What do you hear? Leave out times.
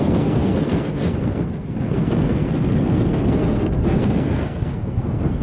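Wind buffeting the camera's microphone on a moving open chairlift: a loud, steady low rush that dips briefly a few times.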